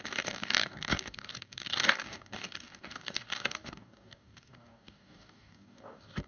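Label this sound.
booster pack wrapper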